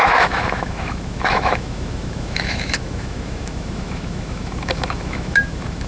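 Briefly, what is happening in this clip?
Dry wheat-stubble straw and loose soil crunching and crackling right at the microphone as a hand works through it and pushes in a tape measure.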